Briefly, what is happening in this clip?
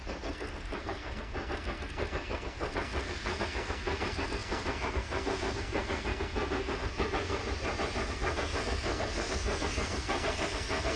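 South African Railways class 25NC 4-8-4 steam locomotive working hard.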